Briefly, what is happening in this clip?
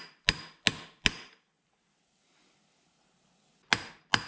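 Hammer blows on metal while driving a roller bearing.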